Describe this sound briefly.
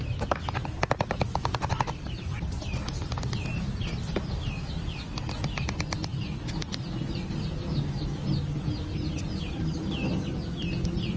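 Pliers pinching and crushing the opened metal casing of a spent AA battery, a run of small clicks and crunches as the black powder is squeezed out.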